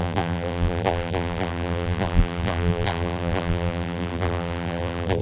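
Light rain: scattered, irregular raindrop ticks landing close by, over a low steady hum.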